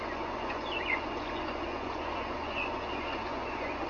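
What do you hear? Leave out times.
A few short bird chirps, about three in all, over a steady background hiss.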